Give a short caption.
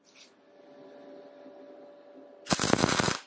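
MIG welding arc from a YesWelder MIG 250 Pro laying weld on 3/8-inch (10 mm) steel plate.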